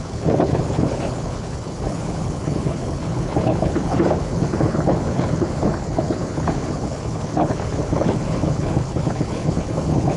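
Citroën Saxo driving over a rough road of broken tarmac and loose gravel, heard from inside the cabin: a steady engine and road hum with a busy crunching and knocking of tyres and bodywork over stones and potholes, busier from about three seconds in.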